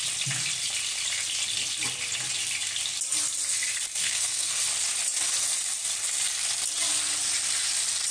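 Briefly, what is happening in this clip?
Flat beans and potato slices sizzling in hot oil in a steel kadai after a nigella-seed tempering.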